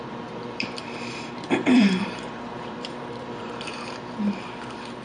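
Close-miked eating: a fried onion ring bitten and chewed, with a sharp click about half a second in and a short, loud vocal sound falling in pitch about one and a half seconds in.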